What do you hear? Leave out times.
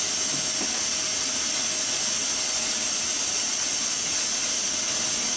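Stovetop pressure cooker under pressure, steam hissing steadily from its valve, with a faint steady tone underneath.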